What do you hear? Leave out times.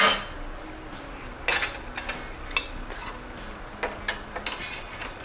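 Light metallic taps and clinks as the stainless-steel weighing-pan parts of an A&D GR-200 analytical balance are set into the weighing chamber.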